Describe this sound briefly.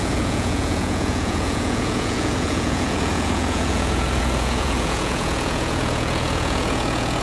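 Belarus tractor's diesel engine running steadily under load while it drives a thresher, with the thresher's constant rushing noise over it as straw is fed in.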